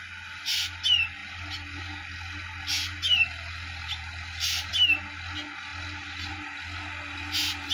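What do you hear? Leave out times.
Sonalika DI-50 RX tractor's diesel engine running steadily while tilling, growing louder as it comes closer. Over it a bird calls again and again.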